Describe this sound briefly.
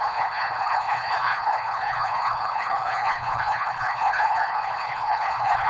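Steady running noise of a Class 201 'Hastings' diesel-electric multiple unit under way, heard from inside its rear cab: an even mix of train noise with a steady low hum underneath and a few faint knocks.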